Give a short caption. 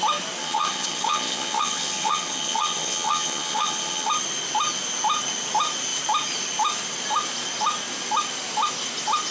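White-breasted waterhen call.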